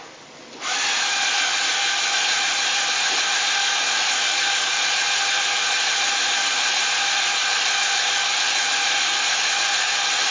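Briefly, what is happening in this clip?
Small electric motors in a Lego Technic model of a UNIC URW-094 spider crane, running through plastic gears as the outrigger legs unfold.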